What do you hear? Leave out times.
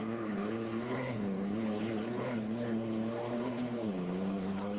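Off-road competition truck's engine running hard under load.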